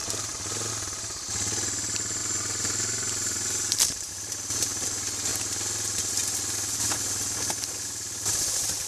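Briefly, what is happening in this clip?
ATV engine running, worked harder and more unevenly as the quad pushes through brush.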